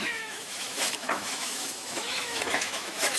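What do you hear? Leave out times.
A cat meowing several times, short wavering calls, over the rustle and slide of fabric webbing tape being pulled through a woven chair seat.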